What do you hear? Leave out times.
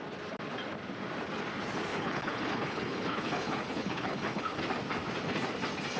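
Lignite coal train of covered wagons rolling past, wheels clattering and rattling over the track.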